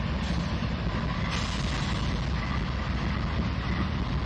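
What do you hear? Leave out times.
Norfolk Southern GE diesel-electric locomotives, led by ES44AC 3674, rolling slowly past close by: a steady, loud engine drone with wheel and rail noise.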